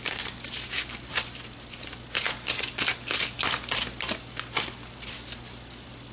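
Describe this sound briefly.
Rider tarot deck being shuffled by hand.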